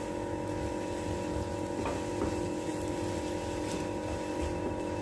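Silicone spatula stirring and scraping thick ground lentil paste being roasted in ghee in a nonstick frying pan, with two soft knocks about two seconds in, over a steady background hum.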